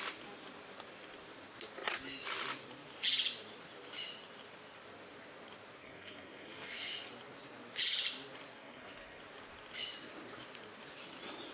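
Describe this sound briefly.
A steady high-pitched insect drone runs throughout.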